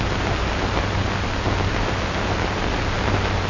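Steady hiss with a low mains hum from an old 16mm film soundtrack transfer, with no other sound over it.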